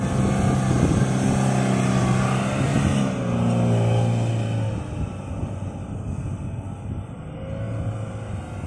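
Mahindra Scorpio Getaway pickup's engine running under hard load as the truck ploughs through soft sand. It is loud and steady for about the first five seconds, then fades as the truck pulls away, swelling briefly again about eight seconds in.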